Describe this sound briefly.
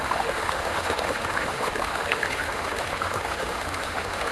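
Steady running and trickling of a stream's flowing water.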